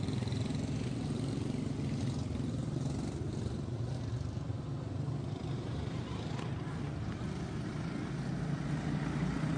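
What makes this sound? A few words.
race car engines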